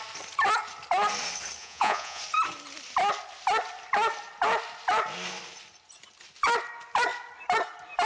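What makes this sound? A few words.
dog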